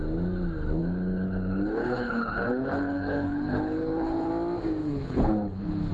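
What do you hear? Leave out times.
A classic BMW saloon's engine, heard from inside the cabin, revving up and down as it is driven hard through an autocross course.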